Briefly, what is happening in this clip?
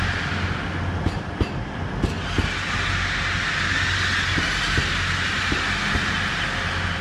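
Class 180 Adelante diesel multiple unit, with its underfloor Cummins diesel engines, pulling into a station under a trainshed roof and slowing to a stop. A steady low engine hum runs under wheel clicks over the rail joints, and a high hiss from the brakes comes and goes in long stretches.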